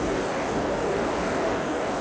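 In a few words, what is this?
subway train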